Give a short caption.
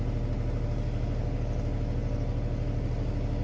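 A chainsaw revving up in three bursts.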